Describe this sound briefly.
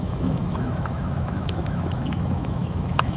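Horse's hooves on arena sand, soft scattered hoofbeats as it is ridden, over a steady low rumble and a thin steady high-pitched tone.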